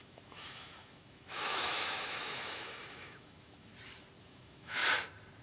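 Breath of cigarette smokers exhaling smoke: a long breathy exhale about one and a half seconds in that lasts nearly two seconds, and a short sharp puff of breath near the end.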